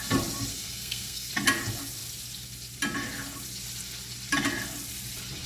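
Butter sizzling in a cast iron skillet as a deer backstrap is basted, with a spoon scraping and clinking against the pan four times, about every second and a half.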